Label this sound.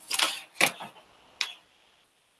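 speech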